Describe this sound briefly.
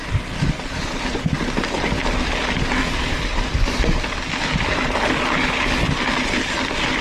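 Mountain bike riding along a dirt trail: tyres rolling over loose dirt with a steady rushing noise, and the bike knocking and rattling over bumps now and then.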